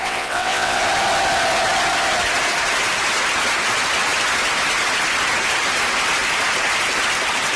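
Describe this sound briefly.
Live audience applauding steadily.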